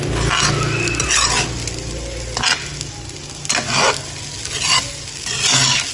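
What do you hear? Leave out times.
Metal spatula and ladle scraping and knocking against a stainless steel frying pan as rice is stir-fried.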